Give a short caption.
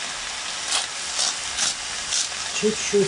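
Shredded cabbage sizzling steadily in a frying pan.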